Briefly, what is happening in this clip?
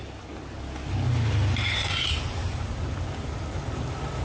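Metal spoon scraping and clinking against a pot and a ceramic plate as braised food is spooned out, with a few sharp clinks, over a steady low hum.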